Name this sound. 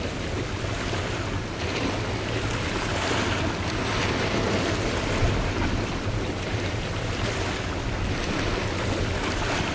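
wind and waves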